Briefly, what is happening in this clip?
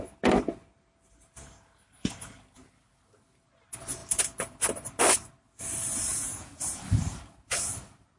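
Handling noises at a delivery robot's open cargo bin: an irregular run of rustles and clicks.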